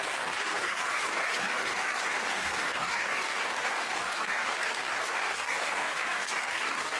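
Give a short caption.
Audience applause for a school concert band.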